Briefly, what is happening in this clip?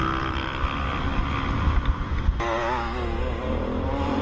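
Off-road motorcycle engine heard close from a helmet camera, revving hard and easing off again and again as the rider accelerates, shifts and slows for turns on a dirt track.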